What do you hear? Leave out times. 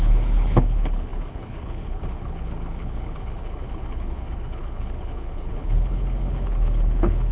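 Car engine and road noise heard from inside the cabin, a deep rumble that swells as the car pulls away and speeds up several times on the wet road. Scattered sharp clicks run over it.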